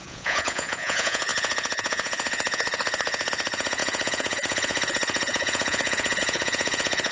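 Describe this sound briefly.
Harbor Freight Hercules 15-amp electric breaker hammer running, rapid blows with a steady high whine.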